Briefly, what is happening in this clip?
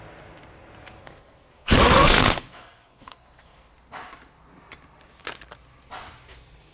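A cordless impact wrench with a 12 mm socket on an extension runs bolts down into an automatic transmission case. There are three short bursts.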